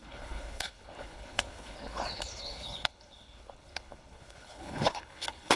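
Wood fire crackling with a few sharp pops, then a metal mess tin lid scraping and clinking near the end.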